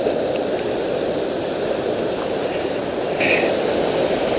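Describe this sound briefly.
Steady rush of water pouring over a low-head dam spillway.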